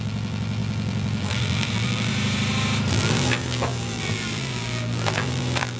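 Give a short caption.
Volkswagen 40 hp air-cooled flat-four engine running a log splitter, its pitch sagging and recovering several times as it takes load. A few sharp knocks come through over it.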